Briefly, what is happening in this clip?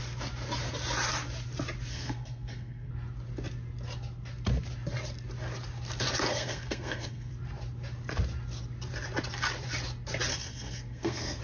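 A cardboard shipping box and its packing being handled and opened, with rustling and scraping and a few sharp knocks.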